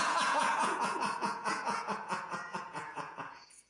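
A man laughing hard: a long run of quick, rhythmic bursts of laughter that fades out near the end.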